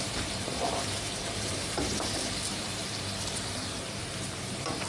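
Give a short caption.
Eggplant, green beans and onion sautéing in oil in a nonstick frying pan, a steady sizzle.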